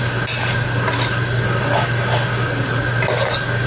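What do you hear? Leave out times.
Metal spoon scraping and clinking against the inside of a stainless steel cooking pot as a thick meat stew is stirred, in scattered, irregular strikes. A steady low hum runs underneath.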